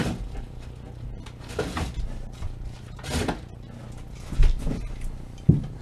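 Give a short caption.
Rustling and handling noises with a handful of sharp clicks and taps, as a magnetic card holder is fetched and handled.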